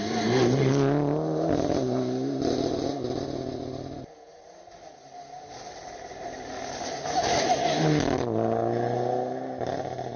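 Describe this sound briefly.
Rally cars passing one at a time on a special stage, about four passes. Each engine revs hard and its pitch climbs and drops sharply at every gear change. The passes are separated by abrupt cuts.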